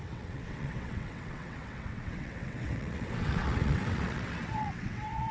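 Small sea waves breaking and washing up the beach, with a surge about halfway through as a wave comes in. Wind rumbles on the microphone underneath, and two short high calls sound near the end.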